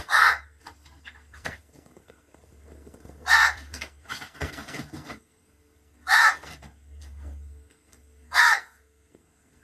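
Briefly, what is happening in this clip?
House crow cawing: harsh single caws, four close together early.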